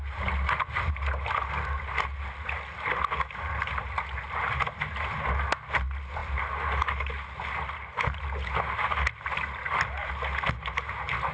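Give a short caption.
Water rushing and splashing along an RS600 dinghy's hull under sail, with wind rumbling on the microphone and frequent knocks of chop against the hull.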